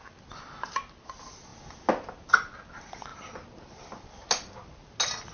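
A few scattered clinks and knocks of a metal soup can and utensil against a mixing bowl, as a can of condensed cream of chicken soup is emptied into it.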